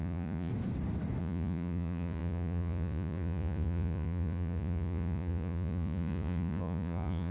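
Steady low rumble of a Blackpool heritage tram under way, heard from inside the passenger saloon: wheels running on the rails along with the car's running noise.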